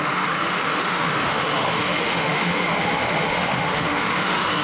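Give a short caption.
Bambu Lab P1S 3D printer mid-print.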